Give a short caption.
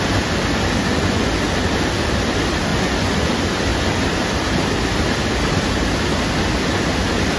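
Small forest waterfall and stream.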